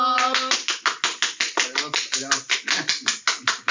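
Quick, even hand clapping, about seven claps a second, starting just under a second in, after a held vocal note that ends there.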